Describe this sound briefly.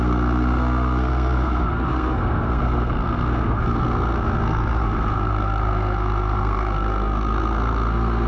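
500 mini sprint car's engine running at racing speed, heard up close from on board.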